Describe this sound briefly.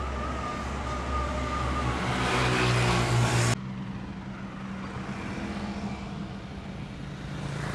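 Roadside traffic.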